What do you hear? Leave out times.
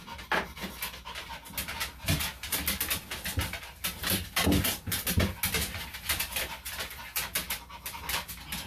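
Senior Maltese–Shih Tzu dog panting.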